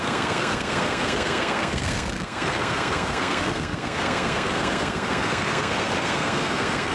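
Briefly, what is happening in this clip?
Loud, steady rush of airflow buffeting the onboard camera microphone of an FPV Raptor RC plane in flight, with a few brief dips in the noise.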